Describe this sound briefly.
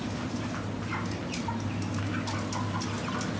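A flock of 37-day-old Cobb 500 broiler chickens at rest, giving many short, scattered soft calls, over a steady low hum. Light clicks come throughout.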